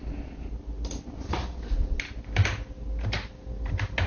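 Computer keyboard keys clicking as a short word is typed: a faint, uneven run of single keystrokes starting about a second in.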